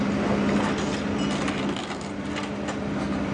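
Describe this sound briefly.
Hydraulic excavator with a demolition grapple tearing up the steel body of a scrapped Ichibata Electric Railway 3000-series railcar. The machine's engine runs steadily underneath frequent sharp cracks and crunches of sheet metal and framework giving way.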